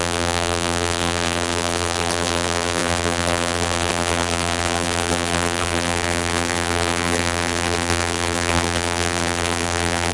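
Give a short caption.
Heavy rain pouring onto a flooded paved courtyard.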